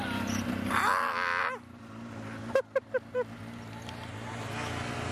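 Yamaha snowmobile engine running steadily underway. A person's voice rings out briefly about half a second in, and a quick run of four short vocal calls comes near the middle, the loudest moments.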